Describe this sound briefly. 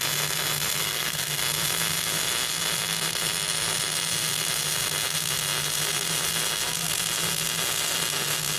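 MIG welder arc running continuously as a bead is laid on sheet metal.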